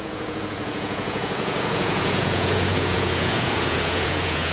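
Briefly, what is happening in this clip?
Scania R770 timber truck's V8 diesel engine as the loaded truck drives past on a gravel road.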